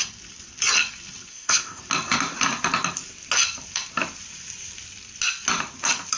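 A steel spoon scraping and stirring chopped onions, green chillies and capsicum around a frying pan, in short irregular strokes over a steady sizzle of hot oil.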